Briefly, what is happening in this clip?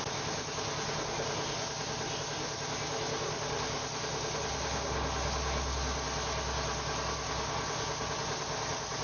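Compressed-air paint spray gun hissing steadily as it sprays, over a steady machine hum.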